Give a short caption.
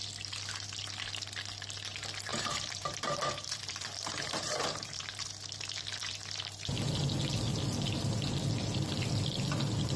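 Butter foaming and sizzling steadily in a hot frying pan on a gas burner.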